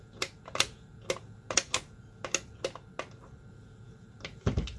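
A run of about a dozen sharp, irregular clicks and taps over about three seconds, like small hard objects or plastic packaging being handled, then a dull low thump near the end.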